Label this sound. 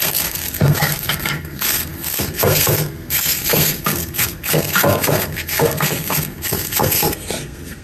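crinkling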